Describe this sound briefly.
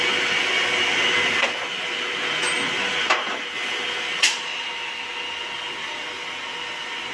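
Special-purpose two-spindle drilling machine running a peck-drilling cycle: a steady mechanical whirr with a constant hum, broken by a few sharp clicks.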